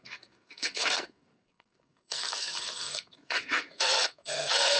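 A few short metal scrapes and clicks as a small steel threaded rod is set in a vise, then, about two seconds in, a drill runs in short spells with a high whine as its bit drills into the end of the rod, louder near the end.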